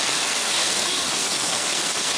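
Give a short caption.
Chicken sizzling on a hot teppanyaki flat-top griddle: a steady hiss.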